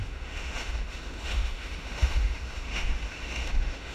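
Legs wading through thigh-deep water, which sloshes and splashes in swells with each stride, over a steady low rumble.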